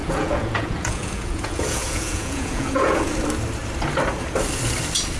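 A few faint, scattered clicks of metal tongs against the stainless steel grate of a Magma Chefsmate gas grill as steaks and vegetables are turned, over a low background.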